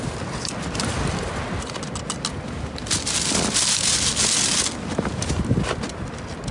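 Handling noises of a camper at a mug and small camp stove: scattered light clicks and rustles, with a louder rustle of clothing about three and a half seconds in, over a steady rush of strong wind.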